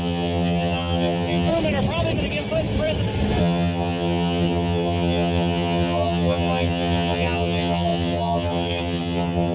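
A small boat's motor running steadily under way through rough water, with wind on the microphone and faint voices in the background.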